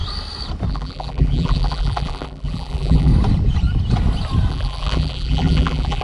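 Small 1/24-scale RC rock crawlers' electric motors and geartrains whining thinly as they crawl over rocks, with scattered clicks and knocks under a steady low rumble.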